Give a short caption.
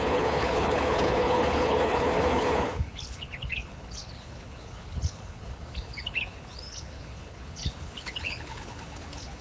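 A steady hum with two held tones that stops abruptly.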